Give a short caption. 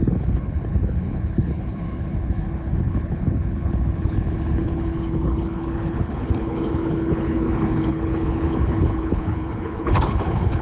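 Tractor running steadily under load, driving a power harrow and seed drill while sowing, with a steady whine from the drive line.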